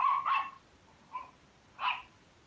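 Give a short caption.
A dog barking in short, sharp barks, about seven in all, spaced unevenly.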